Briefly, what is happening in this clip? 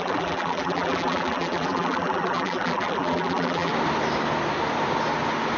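JR Kyushu KiHa 66/67 series diesel railcars rolling slowly along the platform, their diesel engines running with a steady low hum under the rumble of wheels on rail, growing louder as the cars come past.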